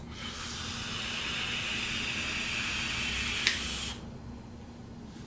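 Long draw on a vape mod with a rebuildable dripping atomizer (RDA): a steady hiss of air pulled through the atomizer for about four seconds, with a sharp click just before it cuts off.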